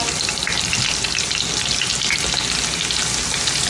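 Turkey wings frying in a cast iron skillet of cooking oil and bacon grease: a steady sizzle with scattered crackling pops.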